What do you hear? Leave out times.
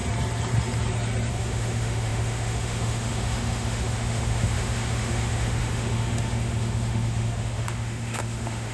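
2019 Chevrolet 3500HD's gas V8 engine idling steadily, a low even hum.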